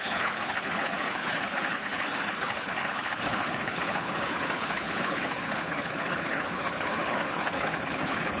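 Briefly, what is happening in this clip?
Steady mechanical noise of vintage steam traction engines and an old tractor running as they roll past.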